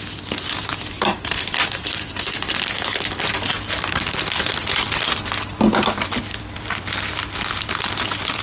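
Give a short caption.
Clear plastic cellophane bag crinkling as a card of hair bows is slid into it and the bag is handled.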